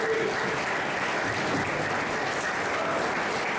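Audience applauding steadily at the end of a piece.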